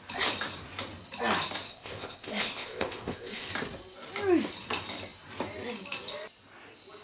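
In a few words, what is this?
grunting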